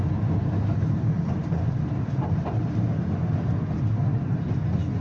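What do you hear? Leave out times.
Belkommunmash BKM-62103 tram under way, heard from inside the car: a steady low running rumble.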